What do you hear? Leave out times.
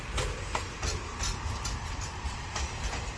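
Qube freight train rolling past: a steady heavy rumble with wheels clacking over rail joints.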